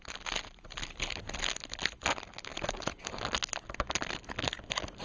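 Foil booster-pack wrapper crinkling and tearing as it is pulled open by hand, a dense run of irregular crackles.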